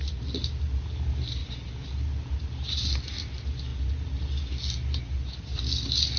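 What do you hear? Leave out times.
A kitten batting toys across a tile floor.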